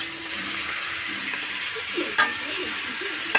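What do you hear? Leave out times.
Metal spatula scraping and knocking in a wok while stir-frying sliced bottle gourd, over a light sizzle, with a few sharp clicks of metal on the pan. A quick rattle of about ten rapid taps opens it.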